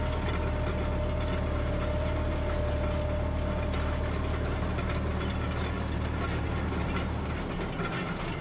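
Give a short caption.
Tractor engine running steadily under a strong, steady high whine, overseeding with a Hatzenbichler Vertikator harrow-seeder.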